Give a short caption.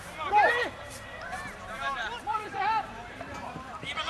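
Men's voices calling and shouting out on a football pitch in short bursts.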